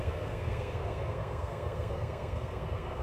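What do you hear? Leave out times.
New Holland CR9090 combine running under load as it picks up and threshes canola swaths: a steady, dense engine and machine drone.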